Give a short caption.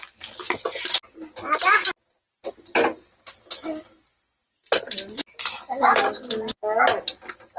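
Soft speech and a young child's voice, with a few light clicks in between.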